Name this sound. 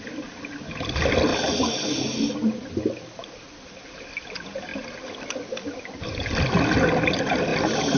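scuba bubbles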